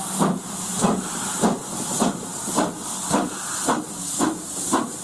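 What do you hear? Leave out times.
GWR Hall class 4-6-0 steam locomotive 'Raveningham Hall' starting its train.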